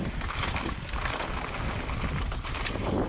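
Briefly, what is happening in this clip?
Downhill mountain bike running fast down a dirt trail: a loud rush of wind on the microphone, with tyre roar and repeated knocks and rattles from the bike over rough ground.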